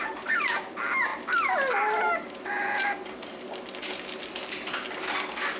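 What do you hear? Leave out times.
Six-week-old Cavalier King Charles Spaniel puppies whimpering.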